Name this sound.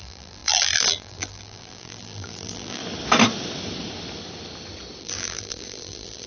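pouring liquid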